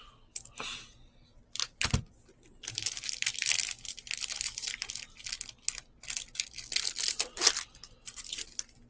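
A Bowman baseball card pack's wrapper being torn open and peeled back by hand. It makes a dense crackling, crinkling rustle from about two and a half seconds in that dies away near the end. Before that come a few sharp clicks and a low thump.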